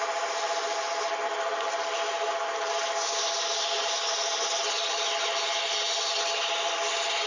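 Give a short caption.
Abrasive cloth rubbing on a turned metal part spinning in an Atlas 10" lathe's chuck.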